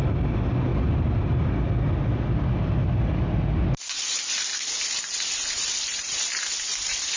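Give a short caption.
Steady low rumble of road and wind noise inside a moving car.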